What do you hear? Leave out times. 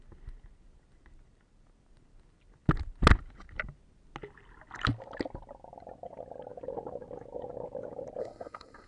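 Water sloshing and gurgling against a camera held at the water's surface.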